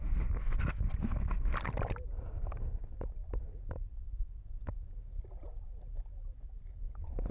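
Water splashing and sloshing around a handheld action camera as it is dipped into a shallow river. About two seconds in, the sound suddenly turns muffled and quieter, with scattered clicks, as the camera goes underwater.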